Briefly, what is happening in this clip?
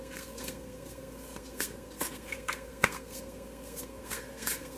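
A tarot deck being shuffled overhand by hand: cards dropping and tapping onto the pile in quick, irregular clicks, over a faint steady hum.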